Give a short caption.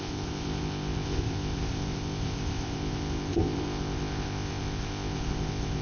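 Steady electrical hum and hiss with a faint, regular low pulsing.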